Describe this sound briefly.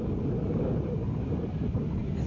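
Truck driving along a road, heard from inside the cab: steady engine and road noise with wind buffeting the microphone.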